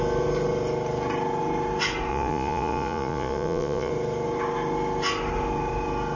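Drive of a pellet hopper's star-shaped agitator running, turning its shaft with a steady hum. There are two sharp ticks about three seconds apart.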